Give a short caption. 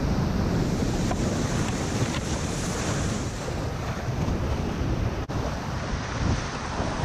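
Loud, steady rush of a flooded whitewater river around a kayak running its rapids, with water and wind buffeting the action-camera microphone.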